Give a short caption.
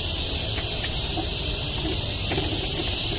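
Steady, high-pitched insect chorus, a constant shrill buzz that neither rises nor falls.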